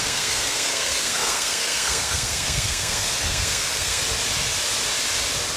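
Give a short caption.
Car wash high-pressure spray wand hissing steadily as its jet of water blasts across a felt saddle pad.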